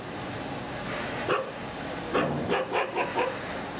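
A dog barking repeatedly in short, sharp barks, several in quick succession about two and a half seconds in, over steady background noise.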